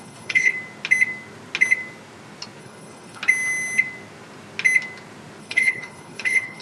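Panasonic NN-SD975S microwave's control-panel beeper giving a short, high beep at each keypad button press, each beep led by a faint click of the key. About eight beeps come at uneven spacing, with one longer beep about three and a half seconds in.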